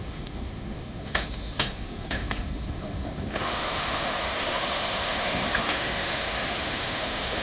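A few sharp metallic clanks as a lineside point lever is worked. About three and a half seconds in, a steady hiss of steam starts up from the Hunslet saddle tank locomotive and carries on.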